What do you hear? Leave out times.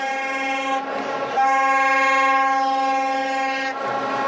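A fan's horn blown in long steady blasts on one note.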